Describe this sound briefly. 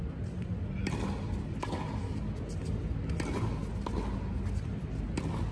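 Tennis ball being hit back and forth in a volley rally.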